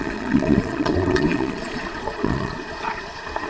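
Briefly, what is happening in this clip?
Underwater ambience of a pool during an underwater hockey game, heard through an underwater camera: a steady hiss and hum with frequent sharp clicks and knocks, and louder bubbling rumbles in the later part.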